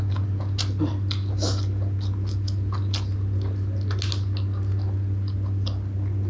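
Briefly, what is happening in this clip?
A person chewing a mouthful of papaya salad (shredded green papaya) with rice noodles close to the microphone: irregular crunches and wet mouth clicks, over a steady low hum.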